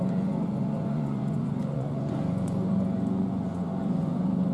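A steady, low-pitched motor hum that starts suddenly a moment in.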